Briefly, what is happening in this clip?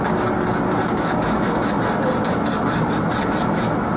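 Paintbrush working oil paint on a canvas, in groups of quick short strokes with pauses between, over a steady low hum.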